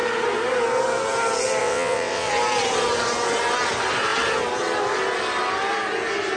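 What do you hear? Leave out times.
A pack of 600cc micro sprint cars racing, their high-revving motorcycle engines overlapping and wavering up and down in pitch as they go around the track.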